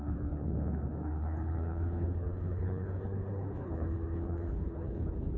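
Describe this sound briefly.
Kawasaki Ninja 250R's parallel-twin engine running while the bike is ridden, heard from on the bike.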